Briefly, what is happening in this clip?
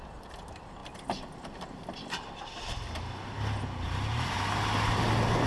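Vehicle engine running with tyre and wind noise on a gravel road.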